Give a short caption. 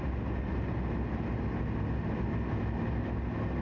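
Dirt late model race car's V8 engine, heard from inside the car, running hard under power at a fairly steady pitch.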